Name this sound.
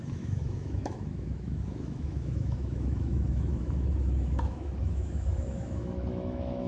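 tennis racket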